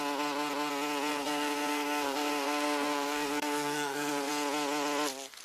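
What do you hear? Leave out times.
Wasp buzzing in flight: a steady, even drone of beating wings.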